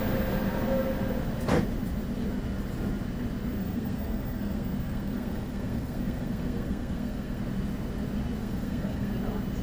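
Seoul Metro Line 4 subway train running, heard from inside the car: a steady low rumble, with a single sharp knock about one and a half seconds in.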